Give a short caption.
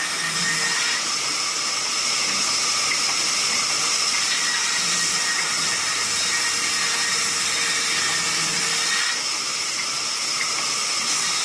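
Large belt-driven band saw running and ripping a log lengthwise into planks: a loud, steady hiss and whine of the blade through the wood.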